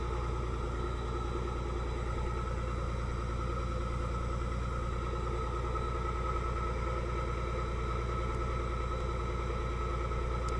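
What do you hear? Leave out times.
Fishing boat's engine running steadily at a constant speed.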